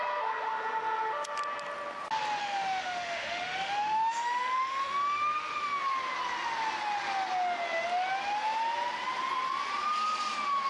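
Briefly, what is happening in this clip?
Emergency vehicle sirens sounding. First comes a stepped multi-tone pattern.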